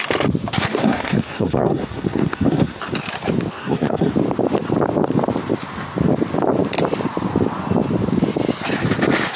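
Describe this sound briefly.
Close-up handling noise from a camera being knocked about and tumbling: rustling and scraping with irregular sharp knocks.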